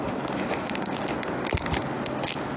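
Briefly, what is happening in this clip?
Foil-laminated sachet being handled and torn open by hand: repeated crinkles and crackles of the foil.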